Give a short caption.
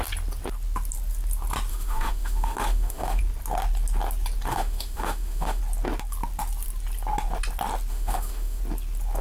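Sawn chalk coated in clay paste being bitten and chewed close to a clip-on microphone: a dense, irregular run of crunches and chewing.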